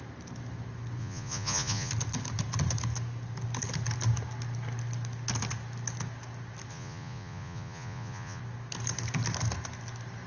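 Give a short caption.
Typing on a computer keyboard.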